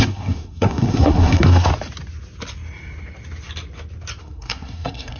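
Hands rummaging among plastic cosmetic bottles and tubes in a cardboard shipping box. A sharp knock comes near the start, then a louder rustling, scraping burst from about a half to one and a half seconds in, then scattered light clicks.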